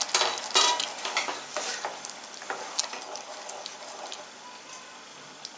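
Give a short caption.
Wooden spatula stirring sausage pieces through a boiling tomato sauce in a pan.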